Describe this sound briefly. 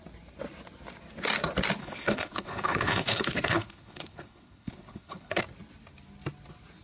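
Cardboard box and a plastic toy tractor being handled during unboxing: scattered clicks, knocks and rustles.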